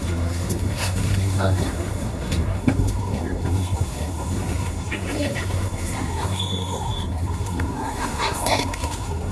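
Steady low rumble of an ICE high-speed train running, heard inside the passenger carriage, with scattered voices of other people talking in the background.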